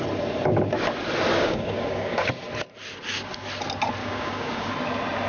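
Water being poured into a drinking glass, with a short break in the pour a little past halfway.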